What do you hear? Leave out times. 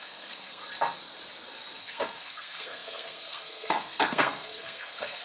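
Shimano Hollowtech II bottom bracket cups and a small metal pick handled by hand: scattered light metal clicks and taps, a dozen or so, over a steady hiss.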